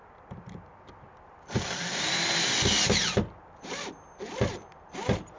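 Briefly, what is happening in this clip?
Cordless drill/driver driving a screw into the RV door lock.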